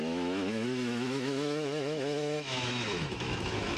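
KTM 250 SX single-cylinder two-stroke dirt bike engine running in second gear, with no clutch use on its Rekluse auto clutch. The revs are held with small wavers, then fall off about two and a half seconds in and run rougher after that.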